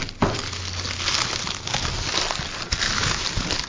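A plastic padded shipping mailer crinkling and rustling steadily as it is handled and opened by hand.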